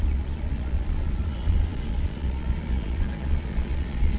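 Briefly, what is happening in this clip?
Car driving along a rain-wet road: a steady low rumble of engine and tyres.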